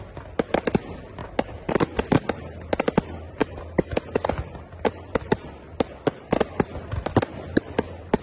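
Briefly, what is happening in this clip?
Aerial fireworks display.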